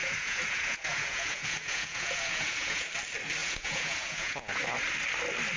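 Steady sizzling hiss of food cooking over an open wood fire.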